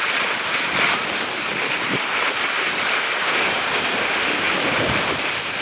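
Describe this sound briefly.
Steady hiss of skis sliding over packed, groomed snow, mixed with wind on the microphone.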